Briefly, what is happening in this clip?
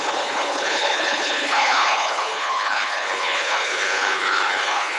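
Benchtop thickness planer running with a steady motor whine as a wooden board is fed through. The pitch sags and recovers several times as the cutterhead takes the cut, with short dips between passes.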